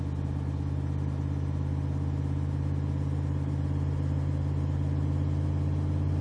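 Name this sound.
car engine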